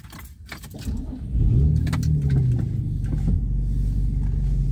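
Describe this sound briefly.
Keys jangling.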